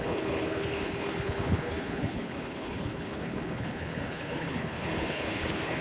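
A steady mechanical hum holding a few low tones, over a faint even haze of outdoor noise.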